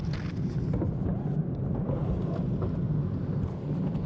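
Steady low rumble of an airliner cabin during boarding, with rustling and a few light knocks from the handheld camera brushing against clothing.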